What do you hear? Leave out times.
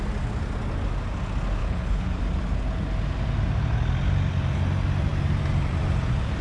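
Several vehicles driving slowly past on a city street: a steady low engine and traffic rumble.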